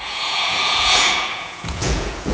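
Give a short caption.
A long, forced hissing exhalation.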